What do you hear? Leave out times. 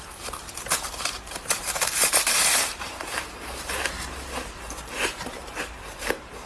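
Crunching and scraping bites of packed shaved ice, close to the microphone: a dense, continuous run of crisp crackling crunches.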